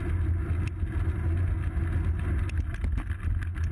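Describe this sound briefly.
Steady low rumble of wind and road vibration on a moving bicycle, picked up by a GoPro Hero 2 in its housing on the seat post, with faint small rattles throughout.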